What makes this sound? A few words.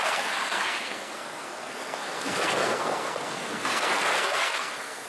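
ocean waves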